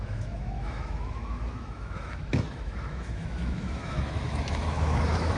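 An emergency-vehicle siren wailing, its pitch rising slowly over about two seconds, with a single sharp pop about two and a half seconds in that is the loudest sound.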